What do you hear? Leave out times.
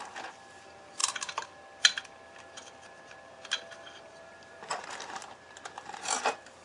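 Oil-soaked friction and steel clutch plates from a Barnett kit being slid one by one onto the clutch hub of a Honda VTX1800. Scattered light metallic clicks and clinks, with stretches of rustling from gloved hands.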